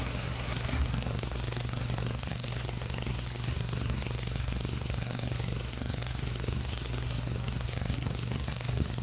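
Steady low hum and hiss of a worn old film soundtrack, with a sharp pop near the end.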